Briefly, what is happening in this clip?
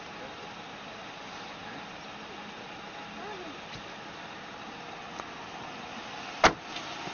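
A car's rear door being shut.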